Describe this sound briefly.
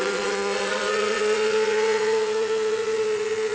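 Racing sidecar outfit's engine running at high revs flat out.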